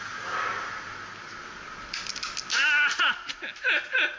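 A gas-blowback airsoft pistol clicking several times in quick succession about two seconds in, then a man's voice.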